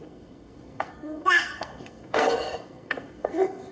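A spoon knocking against a frying pan, five or so scattered knocks and clatters, the loudest a little past halfway.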